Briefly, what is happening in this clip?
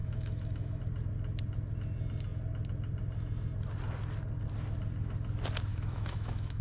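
Vehicle engine running at a steady low drone, with a few brief knocks over it.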